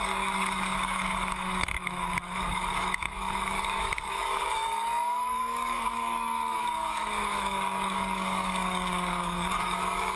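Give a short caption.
2008 Yamaha R6's 600 cc inline-four engine running at high revs under hard riding, its pitch rising and falling slowly with the throttle.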